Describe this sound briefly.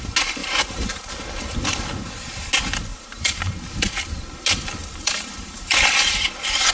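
Snow shovel digging into packed snow.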